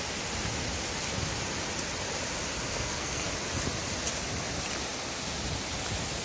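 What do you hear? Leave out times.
Steady rushing of a mountain stream's water.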